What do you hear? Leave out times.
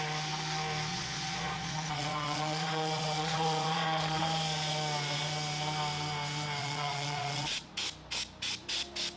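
An orbital sander running steadily on sheet metal.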